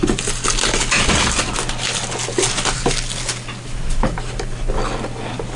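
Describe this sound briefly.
Clear plastic shrink wrap crinkling and tearing as it is pulled off a small cardboard box.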